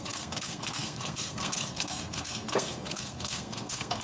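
Trigger spray bottle pumped over and over, squirting red paint onto plaster rock castings: short hisses about three a second.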